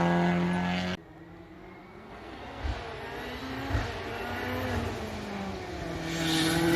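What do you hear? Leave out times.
Rally car engines on an asphalt sprint stage.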